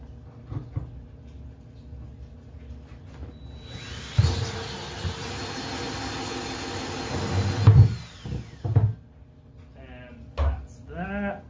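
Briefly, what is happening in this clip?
Cordless drill cutting through the thin plastic bottom of a bucket.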